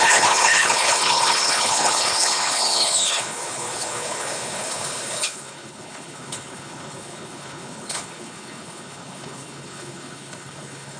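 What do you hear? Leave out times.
Horizontal metal-cutting band saw running and cutting steel rod.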